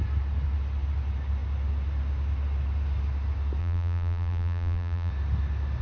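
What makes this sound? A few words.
ambient rumble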